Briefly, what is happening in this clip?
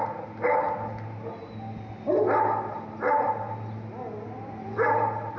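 Large dogs in a kennel barking repeatedly, about eight separate barks over a steady low hum.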